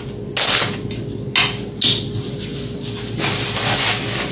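Close-miked eating sounds while chewing apple crisp: three short, sharp mouth clicks in the first two seconds, then a soft rustle of a paper napkin near the end.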